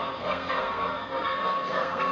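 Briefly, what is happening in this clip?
Model train running close past on the layout track: wheels clicking rapidly over the rails, with a steady whine over it.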